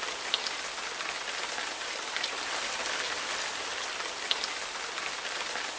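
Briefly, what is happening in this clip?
Steady pattering hiss of falling water, sprinkled with faint light ticks.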